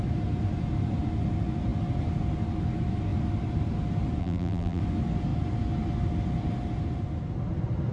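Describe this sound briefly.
Boeing 777 cabin noise in flight: a steady, loud low rumble of the engines and airflow with a thin steady hum.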